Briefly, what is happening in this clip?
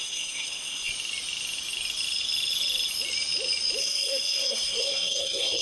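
Crickets chirping in a steady, evenly repeating pattern.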